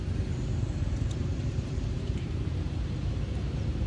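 A steady low rumble, dense and uneven, with a short faint high chirp right at the start.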